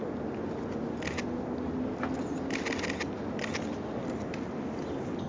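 Outdoor background of distant, indistinct voices over a steady hiss, broken by a few sharp clicks, with a quick run of them about two and a half seconds in.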